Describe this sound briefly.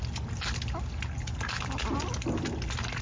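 Ducks and chickens feeding on water hyacinth in a tub: many quick clicks and snaps as bills peck and tear at the leaves, with a few soft low calls from the birds.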